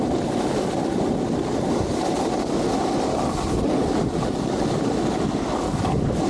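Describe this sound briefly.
Steady wind rush buffeting an Insta360 action camera's microphone on a fast downhill ski run, mixed with the hiss of edges carving over snow.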